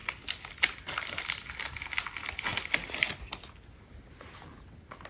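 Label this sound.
plastic packaging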